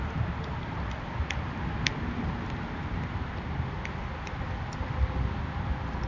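Steady low outdoor rumble with a few short, high clicks, the clearest about one and a half seconds in.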